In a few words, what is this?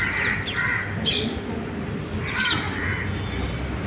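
bird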